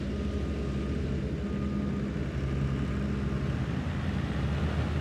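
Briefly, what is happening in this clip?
Diesel engines of a New Holland TC5.90 combine harvester and a Deutz-Fahr tractor running steadily in the field, their drone shifting in pitch and loudness.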